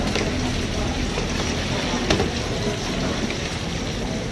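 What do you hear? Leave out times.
Plastic container and basins handled at a stainless steel sink.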